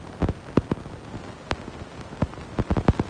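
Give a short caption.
Mountain bike rolling over a rough dirt track: a steady hiss of tyre and air noise under frequent, irregular sharp knocks and rattles as the bike hits bumps.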